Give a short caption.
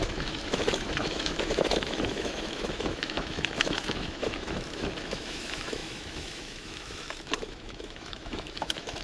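Kross Esker 2.0 gravel bike being ridden.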